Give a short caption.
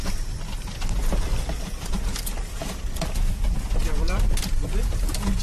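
Loud wind rushing over the microphone with the low rumble of a moving car, with scattered knocks and rattles from the ride.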